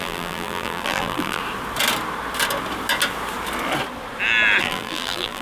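Scattered knocks and scrapes of sheet-metal chimney flashing and loose debris being handled, the sharpest about two and a half seconds in. About three-quarters of the way through comes one drawn-out, crow-like caw.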